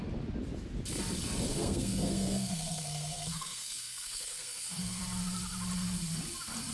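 Water from a tap pouring into a sink, a loud even hiss that starts abruptly about a second in. A low steady hum runs underneath throughout.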